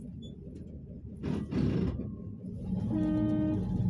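Inside a PAZ-32054 bus: the engine's low rumble, a short hiss about one and a half seconds in, then a single short horn toot. Near the end, the engine note starts rising as the bus pulls away.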